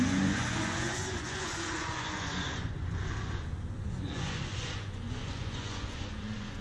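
Car engine revving loudly: the pitch rises around the start and sinks over the next second or two, then the engine keeps running with a steady low rumble and a rough exhaust hiss that swells and fades.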